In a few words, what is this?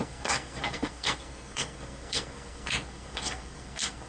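phone tapping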